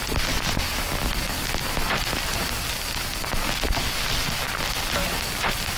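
Ambient soundscape from a Raspberry Pi ambient noise generator: a steady hiss with irregular sharp clicks and pops scattered through it, one or two a second.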